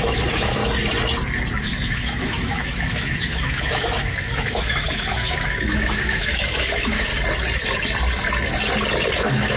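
Tap water running steadily into a plastic basin, splashing as crab pieces are rinsed under the stream.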